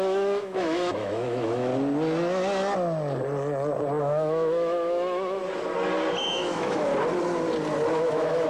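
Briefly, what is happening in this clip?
MG Metro 6R4 rally car's 3.0-litre V6 at full throttle, its pitch rising through the gears and falling on the lift-offs and shifts.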